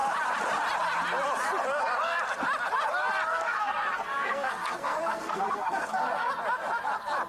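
A group of men laughing together, many voices overlapping.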